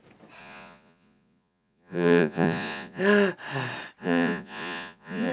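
A young man breathing heavily in loud voiced gasps, starting about one and a half seconds in. The in- and out-breaths alternate louder and softer, about two a second.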